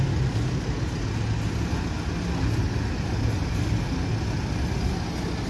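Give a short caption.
Bus diesel engine running, a steady low rumble.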